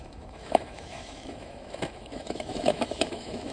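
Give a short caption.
Mountain bike grinding slowly uphill over loose rock and gravel: tyres crunching on stone, with frequent sharp clicks and knocks as the bike rattles over rocks.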